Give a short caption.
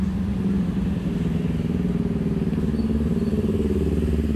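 Street traffic: motor engines running close by, their pitch rising and falling throughout.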